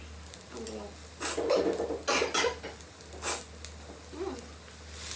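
Sounds of people eating at a table: chewing and mouth noises, with a cluster of short sharp clicks or smacks about one and a half to three and a half seconds in, over a low steady hum.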